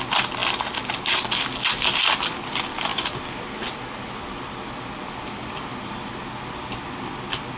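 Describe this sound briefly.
Foil trading-card pack wrapper crinkling and crackling as it is torn open and the cards are pulled out.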